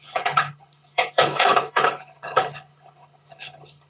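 A scouring sponge scrubbing a gas stove's metal pan-support grate covered in cleaning foam: a run of short, irregular scrapes and light metal clinks, loudest about one and a half seconds in and dying away in the last second.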